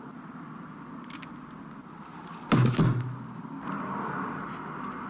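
Two sharp metal clacks a quarter second apart, about halfway through, from a Knipex pliers wrench and vintage ratchet parts being handled on the bench, with a few faint ticks near the end.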